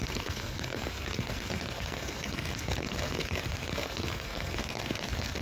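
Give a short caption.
Steady rain falling on a wet path: a dense, even hiss made of countless small drop hits.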